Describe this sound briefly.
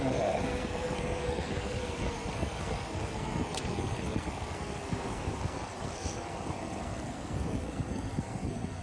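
Wind rushing over the microphone of a moving bicycle, with road traffic passing alongside.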